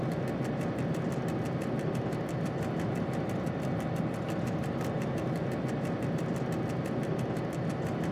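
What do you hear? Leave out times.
Diesel engine of a Dr12 locomotive running steadily, heard from inside the cab as the train rolls slowly along.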